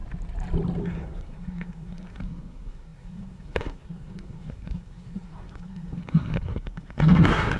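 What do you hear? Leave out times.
Muffled underwater sound of water moving around the camera, with gurgling and sloshing over a low steady hum.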